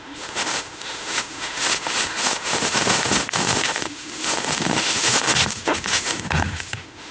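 Rustling and scraping handling noise with scattered clicks and knocks, as hands move the phone and rubber toy snakes about on carpet. A sharp knock comes about six and a half seconds in, where the rustling stops.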